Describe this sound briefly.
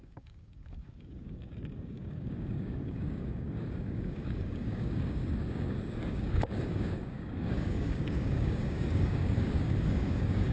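Wind buffeting the microphone of a camera moving quickly along a gravel track.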